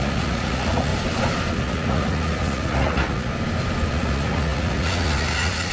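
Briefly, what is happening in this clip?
Heavy demolition excavator's diesel engine running steadily under load, with a constant low hum.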